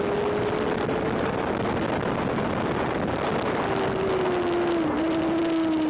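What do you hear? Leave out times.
Honda CBR600RR inline-four race engine at high revs.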